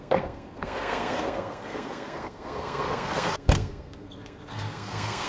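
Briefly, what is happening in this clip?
A metal loading peel sliding in and out of a deck oven: stretches of scraping on the oven's rails.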